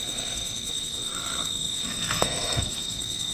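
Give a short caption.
Crickets trilling steadily in the background, a high continuous chirring with a faint pulsing edge.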